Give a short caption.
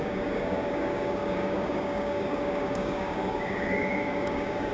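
Steady mechanical hum and rushing noise of an underground railway platform, with a faint steady whine throughout.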